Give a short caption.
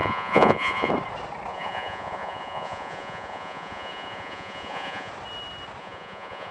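Backup alarms of heavy equipment beeping in steady repeats, several at different pitches, over the steady noise of engines.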